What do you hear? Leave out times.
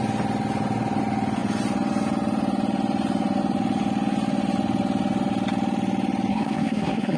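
Small engine running steadily.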